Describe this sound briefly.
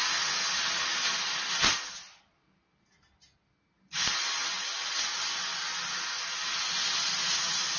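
Steady hiss of a 1 kW fiber laser cutting head's gas jet cutting through 4 mm stainless steel pipe.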